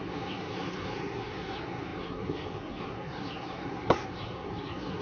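Bubble gum bubble bursting with a single sharp pop about four seconds in, over faint bird chirps in the background.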